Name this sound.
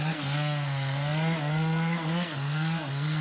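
chainsaw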